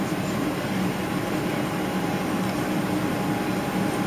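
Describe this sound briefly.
Steady in-flight cabin drone heard from a window seat over the wing of a Boeing 777-300ER: its GE90-115B engines and the airflow past the fuselage make an even rushing noise with a low steady hum.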